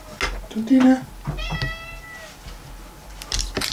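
Small bar magnets clicking down onto a magnetic stamping platform, one sharp click about half a second in and a few lighter clicks near the end. A drawn-out pitched call, a little under a second long, sounds in the middle.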